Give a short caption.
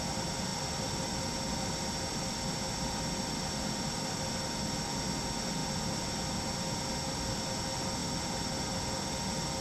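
Steady hum and hiss with a few faint, thin whining tones and no events: the room tone of a large, empty indoor space.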